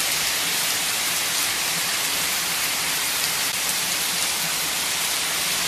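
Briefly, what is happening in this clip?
Steady rain falling, an even hiss that does not change, with a few faint scattered drop ticks.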